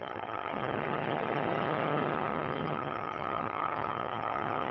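Steady rush of sea surf washing over rocks mixed with wind on the microphone, with a faint steady whine.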